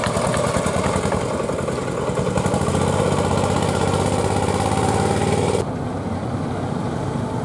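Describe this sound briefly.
Auto rickshaw's small engine running hard under a heavy load with a fast, even firing beat.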